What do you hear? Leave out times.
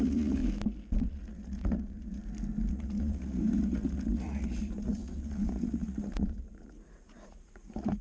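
Wind buffeting the camera microphone and a mountain bike rattling over a dirt trail, with a wavering low tone throughout.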